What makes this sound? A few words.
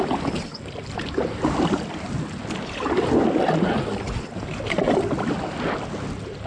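canoe paddle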